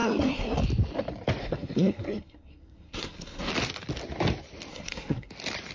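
A crinkly plastic LEGO polybag and cardboard set boxes being handled and moved about, in two spells of rustling and crinkling with a short quiet gap between them.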